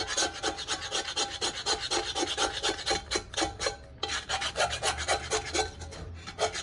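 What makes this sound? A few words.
scraping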